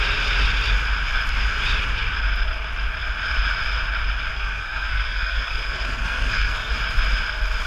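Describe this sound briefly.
Wind rushing over an action camera's microphone while sliding down a groomed ski run: a steady, loud rush with a low buffeting rumble, over the constant hiss of snow scraping underfoot.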